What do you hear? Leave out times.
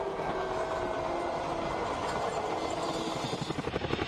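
A tank rolling over a floating ribbon bridge right above the deck: tracks rumbling on the bridge sections with a steady engine whine that falls slightly in pitch as it passes over.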